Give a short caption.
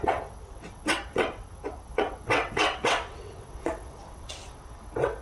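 Short, irregular scratchy strokes of a plastic comb and fingers working through macrame cord fringe.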